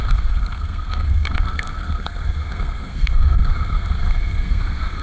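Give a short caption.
Wind rumbling on the microphone of a Honda Supra GTR 150 motorcycle riding in the rain.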